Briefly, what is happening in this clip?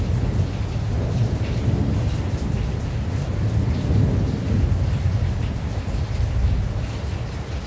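Heavy rain drumming on a tin roof in a steady patter of drops.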